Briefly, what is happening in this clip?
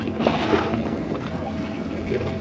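Water lapping and trickling along a moving kayak's hull.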